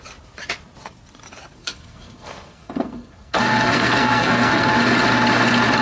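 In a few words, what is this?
drill press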